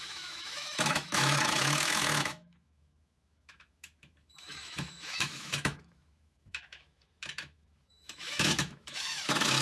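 Cordless drill/driver running under load as it drives a drywall screw into the old wood of a beehive box, in two runs of about two seconds each, one near the start and one about eight and a half seconds in, with small clicks of handling between them.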